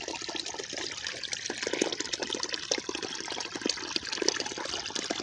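A small stream of water trickling and splashing over rocks and leaves, a steady running-water sound with many small splashes.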